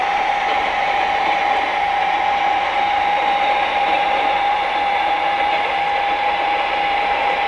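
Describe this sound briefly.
Lionel O-gauge model train running on the track: a steady mechanical whir with a constant whining tone through it.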